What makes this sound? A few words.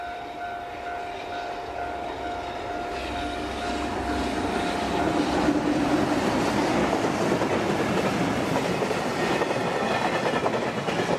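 freight train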